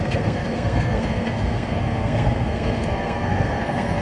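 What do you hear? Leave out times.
Steady low rumble of vehicle engines running, without words.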